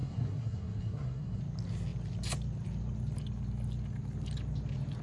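People eating chicken noodles (mie ayam): slurping and chewing, with one sharp clink about two and a half seconds in, over a steady low hum.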